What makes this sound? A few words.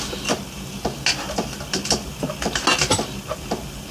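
clicks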